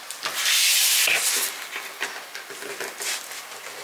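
A cake board sliding and scraping across a cardboard cake-box base for about a second, with a light knock near the end of the slide, then small taps and rustles as the board is set in place.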